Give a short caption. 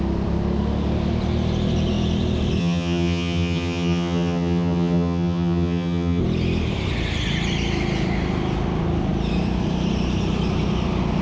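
Indoor racing go-kart's engine running hard on the track, its pitch rising and falling with the throttle through the laps, heard from on board the kart. Brief higher squeals of the tyres come through several corners.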